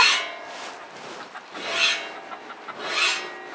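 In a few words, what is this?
saw file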